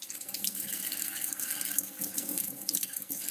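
Kitchen tap running steadily into a stainless steel sink as a gutted sea bream is rinsed under the stream, the water splattering over the fish and hands.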